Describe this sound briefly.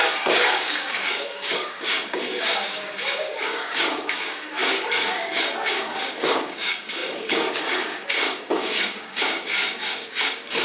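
Spatula stirring and scraping curry leaves, dried red chillies and urad dal around a non-stick kadai, dry-roasting them, with the leaves rustling.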